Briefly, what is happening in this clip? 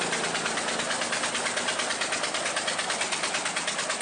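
Single-cylinder Petter diesel engine running steadily under load with a fast, even chugging beat, driving a belt-driven tube-well pump.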